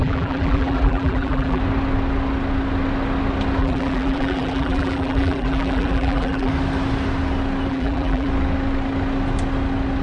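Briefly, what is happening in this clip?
Car travelling at expressway speed: steady tyre and road noise over a low rumble.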